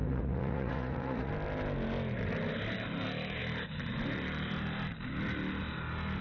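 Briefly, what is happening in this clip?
46-foot Skater offshore racing catamaran's Sterling engines running at full speed as it passes close by.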